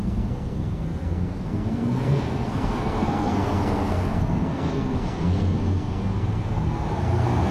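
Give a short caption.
Sports car engines crawling past one after another, led by a Mercedes-AMG GT roadster's twin-turbo V8 running close by, with other cars following.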